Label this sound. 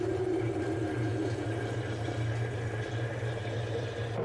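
water tap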